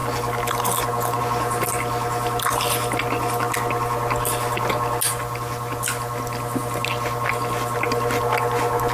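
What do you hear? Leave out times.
Close-up mouth sounds of eating santol fruit: biting and chewing the soft white pulp off the rind segments.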